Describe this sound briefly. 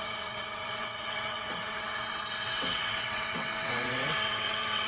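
Air-driven (pneumatic) pilot ladder winch running, a steady high-pitched whine with a constant hiss of air.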